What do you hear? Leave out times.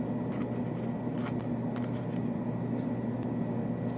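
Steady low hum under scattered light rustles and clicks of a tuna pouch being handled.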